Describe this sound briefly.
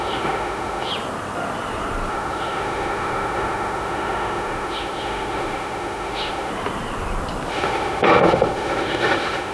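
Handling a metal pail of topcoat.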